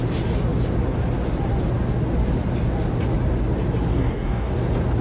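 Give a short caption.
Steady low rumble inside a Taiwan High Speed Rail passenger car as the train runs, with a few faint clicks and creaks from the cabin.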